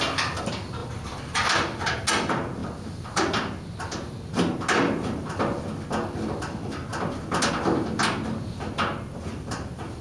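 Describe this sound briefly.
Painted steel cabinet door panel being handled, slid and pushed back into a laboratory sink-base cabinet: a run of metal clicks, knocks and short scrapes.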